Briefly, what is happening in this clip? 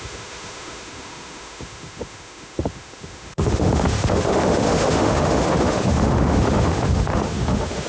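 Strong gusty wind in trees buffeting the microphone during a storm.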